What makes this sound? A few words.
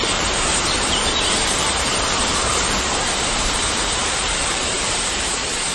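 outdoor ambience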